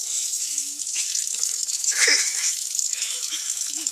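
Kitchen tap running steadily into a sink while a knife blade is washed under the stream, briefly louder about two seconds in.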